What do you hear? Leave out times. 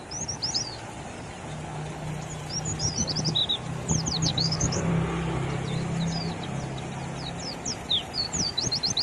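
White-eye (pleci) singing in quick bursts of high, rapid chirping notes.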